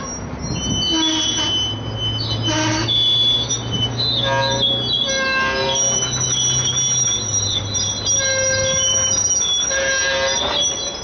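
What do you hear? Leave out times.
Freight train of tank cars and boxcars rolling past, the wheels squealing in several steady high-pitched tones over a rumble of wheels on rail.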